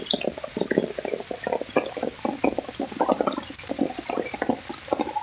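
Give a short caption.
Steady rain falling on foliage and puddles, mixed with footsteps splashing and sloshing through shallow water on a flooded grass path.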